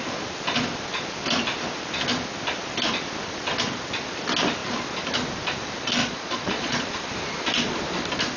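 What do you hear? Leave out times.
Homemade pendulum clock with a brass grasshopper escapement ticking steadily.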